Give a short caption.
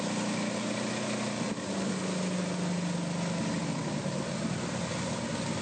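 Radial aircraft engine running on a test stand, its revs rising and falling several times.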